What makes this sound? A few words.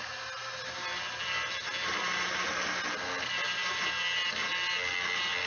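rotary tool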